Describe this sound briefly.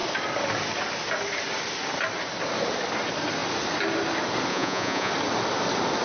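A large pot of water boiling hard over a wood fire, a steady hiss, while a long metal paddle stirs it and knocks against the pot a few times.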